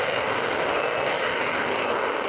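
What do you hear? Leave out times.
F/A-18 Hornet jet engine noise as the jets fly past: a loud, steady rushing sound that swells and eases slightly.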